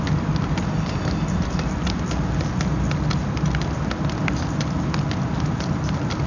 Tallinn Uus
melting dirty snow everywhere